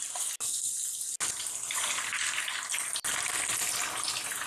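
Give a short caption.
Kitchen cooking sounds in a string of short clips that start and stop abruptly, mostly a steady hiss such as running water or food frying in a pan.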